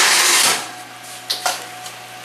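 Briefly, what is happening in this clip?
Oven rack loaded with a cast-iron skillet being pushed in on its runners.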